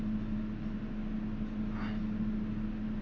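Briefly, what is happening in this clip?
Steady low machine hum, even in pitch and level throughout.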